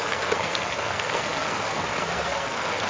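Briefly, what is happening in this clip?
Shallow rocky creek running steadily over stones.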